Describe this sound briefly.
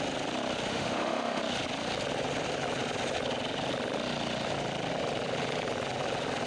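Off-road motorcycle engine running close to the microphone, heard from the rider's own bike, its pitch rising and falling continuously with the throttle as it picks along a trail.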